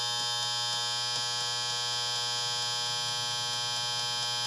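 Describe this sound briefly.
Electric motor and hydraulic pump of a Showa power trim and tilt unit on a Yamaha 150 outboard, running steadily with an even hum while it tilts the engine up very slowly.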